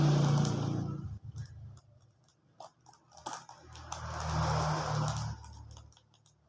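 Spiny durian husk being pried and torn apart by hand along its seams: a noisy splitting and tearing of the fibrous rind in two long pulls, one at the start and one about three and a half seconds in, with small clicks between.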